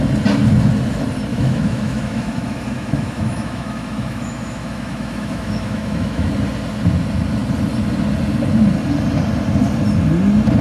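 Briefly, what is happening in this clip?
Mercedes-Benz Econic recycling lorry's diesel engine running, its level swelling and easing several times.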